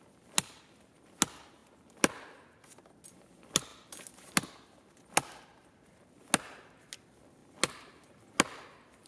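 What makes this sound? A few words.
wood chopping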